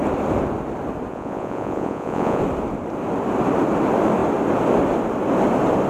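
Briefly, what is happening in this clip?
Heavy river current rushing through whitewater below a dam.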